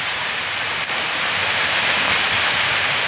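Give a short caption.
Heavy tropical rain falling on palm fronds and forest foliage.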